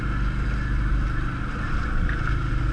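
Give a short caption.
ATV engine running at low trail speed, heard from on board, its pitch shifting a little as it works over a rocky track. A few sharp knocks and some clatter come as the machine jolts over rocks.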